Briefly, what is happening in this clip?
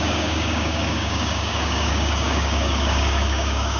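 Highway traffic: trucks and cars driving past close by, with diesel engines running and tyre noise over a steady low engine hum.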